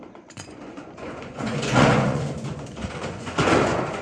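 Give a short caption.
Corrugated metal roofing sheets rattling and scraping against a concrete floor as they are handled and stepped on. A few soft clicks come first.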